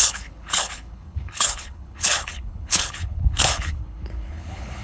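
Plastic trigger spray bottle spritzing soapy water: six quick hissing sprays, roughly one every two-thirds of a second, stopping about four seconds in. The spray is a leak test over a glued seam on an inflatable hot tub.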